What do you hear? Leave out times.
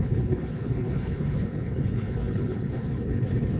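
Steady low background rumble.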